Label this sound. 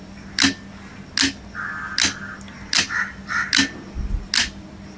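relay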